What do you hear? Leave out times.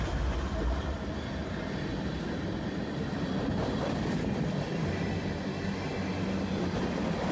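Diesel freight train passing close by.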